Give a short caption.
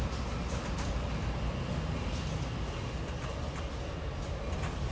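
Amtrak Pacific Surfliner passenger car riding along the track, a steady low rumble heard from inside the coach.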